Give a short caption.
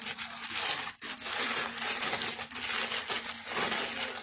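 Small clear plastic bag crinkling and rustling as hands handle and open it.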